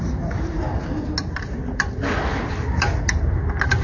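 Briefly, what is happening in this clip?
Scattered small metallic clicks and knocks from hands and tools working on parts in a car engine bay: about six irregular clicks.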